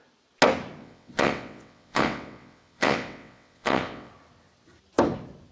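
A hammer striking a wooden roof truss eight times at an even pace, with one longer pause partway through, each blow sharp and trailing off quickly: knocking the truss over into position.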